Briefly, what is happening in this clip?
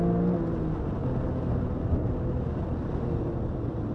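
Porsche GT3's flat-six engine heard from on board, pulling hard through the gears with its pitch climbing in steps at each upshift.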